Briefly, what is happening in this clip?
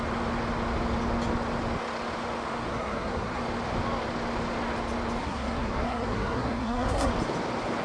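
An engine running steadily with a constant low hum, under uneven wind rumble on the microphone.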